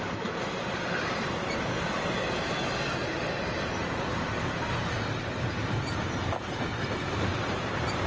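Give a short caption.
Double-stack container well cars of an intermodal freight train rolling past: a steady rumble and clatter of steel wheels on the rails, with scattered sharp clicks as the wheels cross rail joints.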